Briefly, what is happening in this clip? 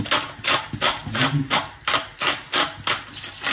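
Hand-twisted spice mill grinding over a pot.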